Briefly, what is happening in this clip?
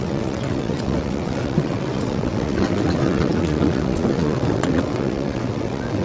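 A steady low rumble with wind noise on the microphone, and a few faint clicks.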